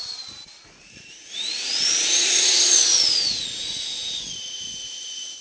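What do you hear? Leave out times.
Large radio-controlled EL-39 model jet's engine whining as the model lands and rolls past.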